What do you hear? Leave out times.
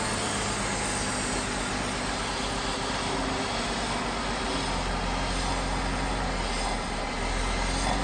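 Jeep Wrangler JK's 3.6-litre V6 idling steadily while Seafoam is sucked into the intake manifold through the disconnected brake booster vacuum line, which makes the engine idle funny.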